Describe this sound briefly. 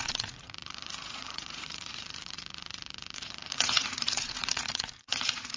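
Crackling, crinkling noise in irregular bursts, broken by short gaps.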